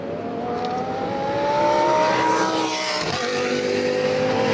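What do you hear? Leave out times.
GT3 race cars at racing speed, several in succession. Their engine notes overlap and climb, each breaking off and resuming at gear changes, and the sound swells in waves as the cars come through.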